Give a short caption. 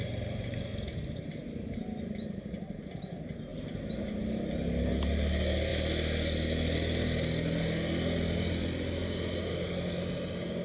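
Motor vehicles passing close by over a steady background of traffic noise.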